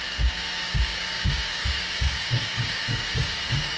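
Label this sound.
cooling fan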